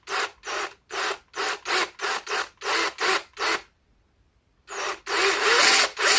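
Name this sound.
cordless drill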